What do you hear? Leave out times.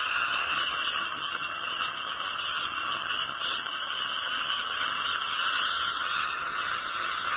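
Ultrasonic dental scaler running against the lower front teeth with its water spray, a steady high hiss, as it scales tartar off along the gum line.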